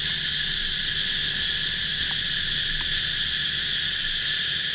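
Loud, steady, high-pitched chorus of insects shrilling without a break.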